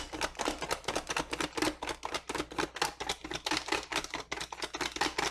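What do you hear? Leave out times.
Hand-pressed plunger food chopper cutting vegetables: the top is pressed down again and again, its blades clacking in a fast run of clicks.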